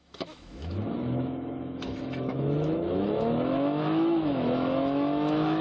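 2016 BMW 340i xDrive's turbocharged 3.0-litre straight-six under full-throttle acceleration, heard from the cabin. The revs are held steady for a moment, then climb hard through first gear, dip at the upshift to second about four and a half seconds in, and climb again.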